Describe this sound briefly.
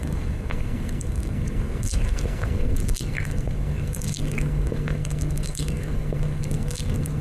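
Close-miked ASMR mouth sounds.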